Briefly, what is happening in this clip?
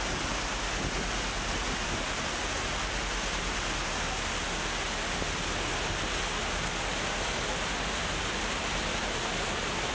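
Steady rushing of wind across the microphone and the ferry's wake churning on the sea surface, with a few brief low buffets of wind.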